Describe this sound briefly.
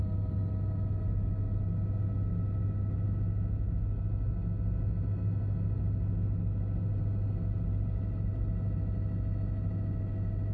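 Helicopter turbine engine and rotors running steadily on the ground, heard from inside the cabin: a loud low drone with a thin high whine above it.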